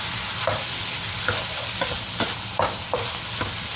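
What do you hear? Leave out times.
Fried rice sizzling in a non-stick wok, a steady hiss.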